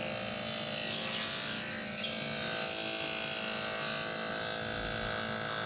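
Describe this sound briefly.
Electric dog grooming clippers running with a steady hum as they shave the dog's coat.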